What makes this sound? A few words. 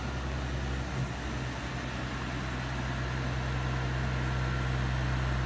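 heavy transporter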